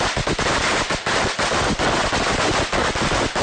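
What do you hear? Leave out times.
A ground-laid string of about 25,000 firecrackers going off in rapid, continuous bangs.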